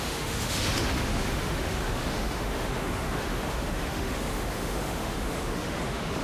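Space shuttle rocket engines at launch: a loud, dense, deep rumble that swells about a second in and then holds steady.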